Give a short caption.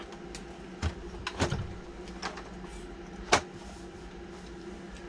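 Handling noise from a Redcat Gold Digger RC lowrider being turned over and set down on a tabletop: a few light clicks and knocks.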